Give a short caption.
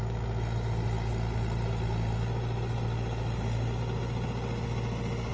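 Tractor diesel engine running steadily under load while pulling a plough through wet paddy soil.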